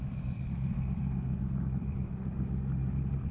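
Yamaha 50 hp outboard motor running steadily with the boat under way, and water rushing and splashing past the hull.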